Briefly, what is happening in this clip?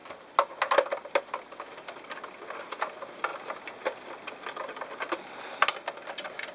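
Precision screwdriver working screws out of a Nintendo GameCube's plastic case: a steady run of irregular small clicks and ticks from the bit in the screw heads, with a few louder sharp knocks as the plastic shell and the tool are handled and set down.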